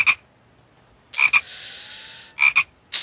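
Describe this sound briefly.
Frogs croaking at night.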